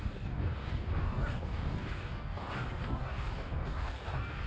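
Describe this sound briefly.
A person wading through shallow marsh water.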